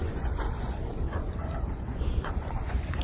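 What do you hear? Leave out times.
A high, steady insect trill in long stretches broken by short pauses, over a faint low rumble.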